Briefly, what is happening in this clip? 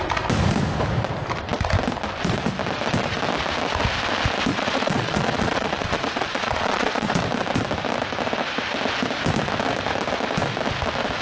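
Aerial fireworks display by Bruscella Fireworks.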